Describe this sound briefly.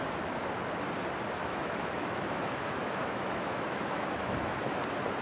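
Steady rushing noise of river water and wind on the microphone, with a few faint short high chirps.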